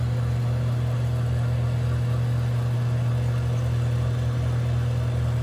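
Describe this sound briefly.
Rockwell metal lathe running under power with a steady low hum while a long boring bar cuts out the bore of a spinning bearing block held in a steady rest.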